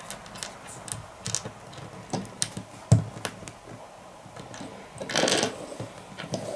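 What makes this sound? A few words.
Lego bricks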